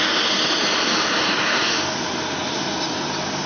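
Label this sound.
aircraft turbine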